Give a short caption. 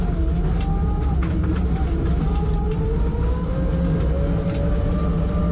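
BMW E46 Compact rally car heard from inside the cabin at speed.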